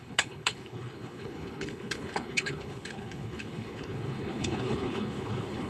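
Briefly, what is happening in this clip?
Sharp metal clicks and scraping from a cutter blade working at a motorcycle stator's ground wire to cut it free.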